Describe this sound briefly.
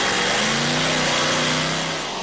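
Supercharged racing engine of a two-wheel-drive pulling truck running at full throttle as it drags the weight-transfer sled down the track.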